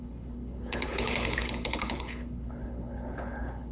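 A quick rattling run of about a dozen light clicks over a little more than a second, then a faint short hiss.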